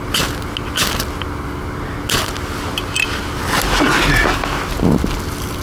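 Attempts to light damp tinder: a few sharp clicks a second or so apart, then a breathy rush about three and a half seconds in and a shorter one after it as the smouldering tinder is blown on. The tinder is too wet to catch.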